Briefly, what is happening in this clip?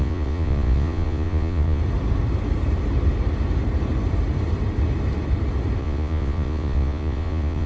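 A 2021 DAF CF 480 lorry driving at a steady speed, its six-cylinder diesel engine and road noise making a steady low drone with no gear changes.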